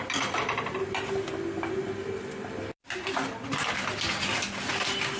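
Steel spoon scraping and tapping against the inside of a steel pot as custard-thickened milk is stirred on the stove, in scattered light clicks. The sound cuts out for a moment about halfway.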